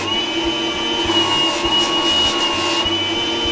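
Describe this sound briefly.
Old food processor's motor spinning a homemade abrasive sanding disc with a steady whine.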